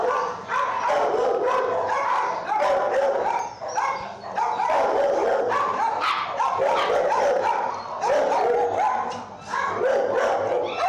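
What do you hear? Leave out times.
Many kennelled shelter dogs barking and yelping at once: a loud, unbroken chorus of overlapping barks.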